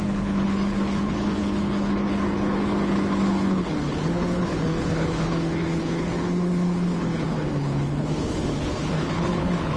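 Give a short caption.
Yamaha FX Cruiser HO WaveRunner's four-cylinder four-stroke engine running at speed, with wind noise on the microphone. The engine drone holds steady.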